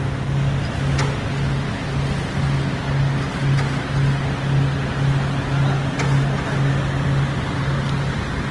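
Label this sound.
machinery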